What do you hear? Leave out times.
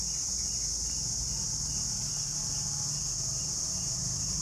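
Outdoor insect chorus droning steadily at a high pitch, with runs of fast repeated chirps at times.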